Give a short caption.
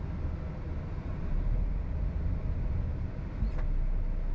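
Volvo FH 540 truck's 13-litre six-cylinder diesel running steadily, heard from inside the cab.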